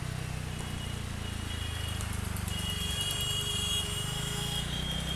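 TVS Ntorq 125 scooter's single-cylinder engine running under way, heard as a steady low rumble mixed with wind on the handlebar-mounted microphone. A thin high whine comes and goes in the middle.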